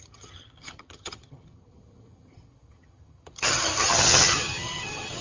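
A 2010 Ford Fiesta Zetec's engine being started. A few faint clicks come first, then about three and a half seconds in the engine cranks and catches with a brief rise. It settles straight into a steady, smooth idle.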